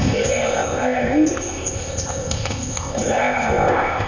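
Table tennis ball ticking off bats and table in a rally, a string of quick sharp clicks about every half second, with people talking in the background.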